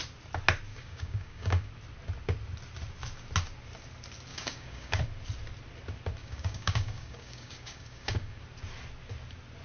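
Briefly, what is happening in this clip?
Hands unwrapping and handling cardboard trading-card boxes: shrink wrap crinkling and tearing, and many irregular taps and knocks as boxes are set down, stacked and opened on a desk. A steady low hum runs underneath.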